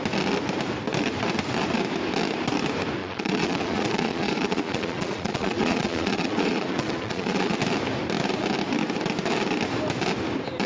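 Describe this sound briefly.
A fireworks display: aerial shells and crackling bursts go off in a dense, unbroken barrage, very loud throughout.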